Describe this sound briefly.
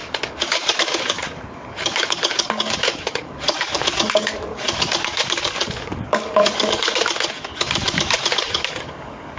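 LeHui AK-74U toy gel-ball gun firing on full auto.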